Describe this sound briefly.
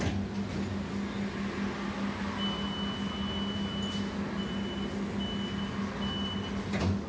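Interior of a Moderus Gamma low-floor tram: a steady electrical hum.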